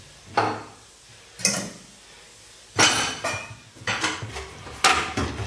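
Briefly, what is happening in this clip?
Irregular clatter of dishes and pots being set down and stacked in wooden kitchen cupboards, with the wooden cupboard doors knocking open and shut. Some of the clinks ring briefly.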